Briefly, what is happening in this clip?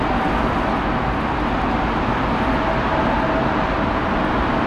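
Jet engines of a Boeing 757 freighter on final approach to landing: a steady rush of jet noise with a faint held whine.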